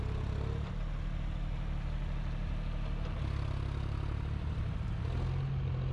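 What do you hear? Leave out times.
John Deere tractor's diesel engine working hard as it pulls a loaded trolley through soft ground.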